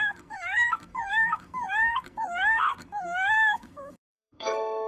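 A fluffy white puppy giving a run of short, high-pitched whining howls, about two a second, each rising and then falling in pitch. They stop about four seconds in, and after a short gap a chime of bell tones rings out.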